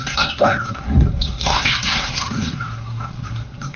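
Liquid poured from a steel jug onto a cloth-wrapped bundle of ground sardai paste in a bowl: faint, irregular splashing and dripping.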